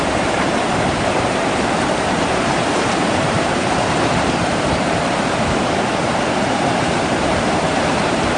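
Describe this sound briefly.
Aeration tank of an activated-sludge sequencing batch reactor in its aeration phase: air from submerged diffusers bubbling up and churning the mixed liquor, a steady rushing of water.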